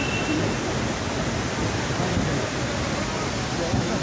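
Steady rushing noise under faint background voices.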